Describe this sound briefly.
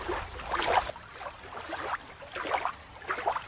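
Water splashing and lapping in irregular washes.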